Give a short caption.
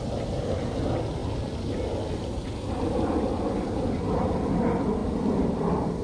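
Wind buffeting a GoPro's microphone: a steady low rumble.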